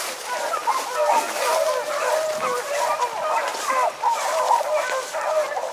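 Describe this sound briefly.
A pack of rabbit dogs baying while they run a rabbit, giving many quick, overlapping barks and bawls without a break.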